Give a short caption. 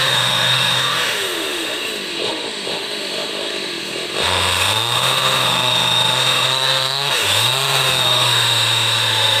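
Two-stroke petrol chainsaw running at high revs, bucking a felled tree trunk.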